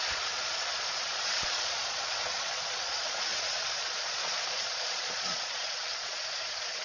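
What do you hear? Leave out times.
Katla fish pieces, rubbed with turmeric and salt, sizzling steadily in hot oil in a kadai while they fry.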